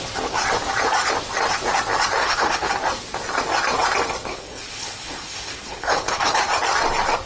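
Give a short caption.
A steel spoon stirring and scraping thick ground masala paste around a kadhai, in several spells of quick strokes with short pauses. The paste is being sautéed with spices in oil.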